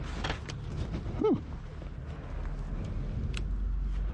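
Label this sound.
rummaging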